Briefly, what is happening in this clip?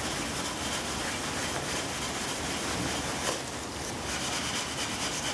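Pad of 0000 steel wool rubbing over the cured finish on a wooden box, smoothing it and knocking off dust nibs.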